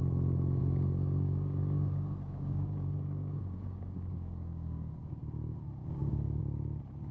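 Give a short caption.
BMW R nineT's boxer twin engine running under way.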